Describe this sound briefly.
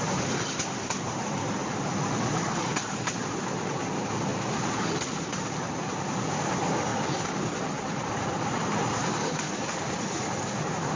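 Bamboo train (norry) running along the rails: a steady engine-and-platform rattle, with irregular sharp clicks as the wheels cross rail joints.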